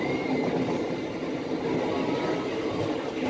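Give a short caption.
Passenger train running at about 85 km/h, heard from its cab: a steady loud rumble and rattle of wheels on the rails.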